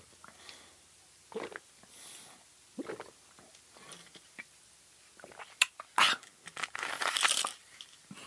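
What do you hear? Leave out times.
Close-miked mouth sounds: swallowing gulps of sparkling water from a plastic bottle.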